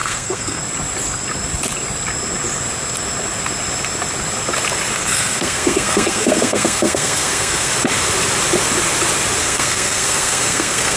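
A large whole salmon being handled on palm fronds and a wooden cutting board: scattered soft knocks and rustles, with a quick cluster about five and a half to six and a half seconds in and a sharper single knock about seven and a half seconds in, over a steady high hiss.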